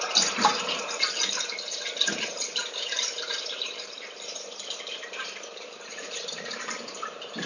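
Iron-water mordant poured in a thin stream from a glass jar into a glass bowl of water, a steady trickling splash that tapers off toward the end.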